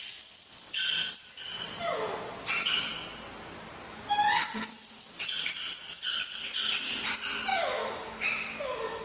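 Young macaque giving repeated high-pitched squealing cries, long held squeals mixed with shorter falling whimpers, with a short lull in the middle.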